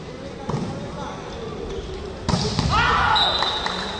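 Indoor volleyball rally: a sharp ball strike about two and a half seconds in, followed by players shouting, then a referee's whistle blowing a long steady note near the end to stop the rally.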